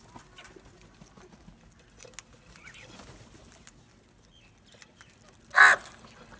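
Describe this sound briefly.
A flock of house crows feeding on grain: scattered sharp clicks of beaks pecking at the grain and clay bowls, with faint short calls.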